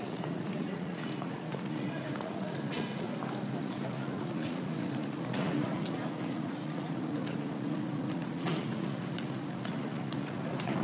Aeroport, Barcelona, Spain - (-201) Airport walks
Recording of an airport ambiance.
Recorded with Zoom H4